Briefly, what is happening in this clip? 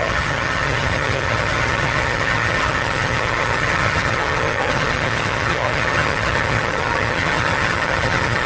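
Band sawmill's drive running steadily without load while a heavy log is pushed into place on the carriage.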